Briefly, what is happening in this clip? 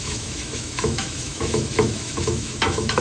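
A utensil stirring food in a frying pan, knocking and scraping against it irregularly over a steady sizzle.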